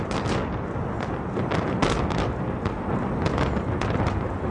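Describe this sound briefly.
Explosive demolition charges going off in a fast, irregular string of sharp cracks over a continuous deep rumble as the reinforced-concrete Kingdome stadium dome is imploded and collapses.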